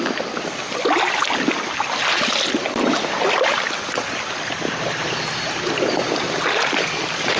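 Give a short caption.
Footsteps wading through a shallow, rocky creek.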